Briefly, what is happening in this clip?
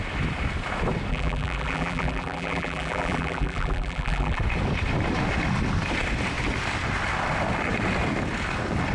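Wind rushing over the microphone of a skier's camera, mixed with skis sliding on packed snow, during a downhill run.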